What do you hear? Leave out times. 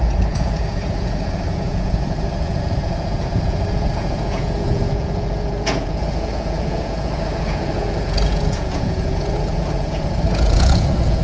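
Trackmobile 5TM rail car mover's Hercules G-3000 engine running.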